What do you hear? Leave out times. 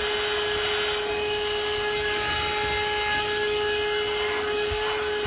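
A 12 V AutoGrandpa handheld car vacuum cleaner is switched on with a click.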